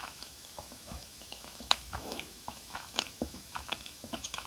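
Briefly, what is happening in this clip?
A person chewing chewy cream-cheese-filled glutinous rice cake (chapssaltteok), with many sharp mouth clicks at an uneven pace.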